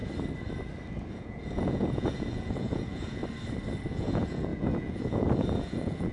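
Passenger train running along the track, heard from on board: a continuous rumble of wheels on rail with irregular knocks and clatter, and a faint steady high whine.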